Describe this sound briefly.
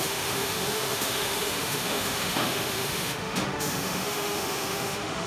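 Automatic paint-pail filling and palletizing line running: steady machine and conveyor noise with a faint hiss.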